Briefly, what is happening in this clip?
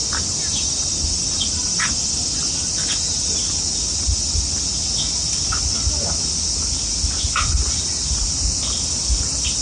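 Cicadas singing in a steady, dense high-pitched chorus, with occasional soft low bumps underneath.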